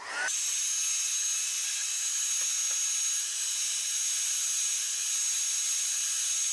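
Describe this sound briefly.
Small scraping, rubbing and tapping sounds of ink being worked on a painted cardboard piece by hand.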